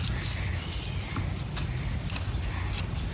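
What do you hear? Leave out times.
A felt-tip marker scratching and a paper stencil rustling against a pumpkin as the stencil's outline is traced, heard as scattered small scrapes and clicks over a steady low rumble.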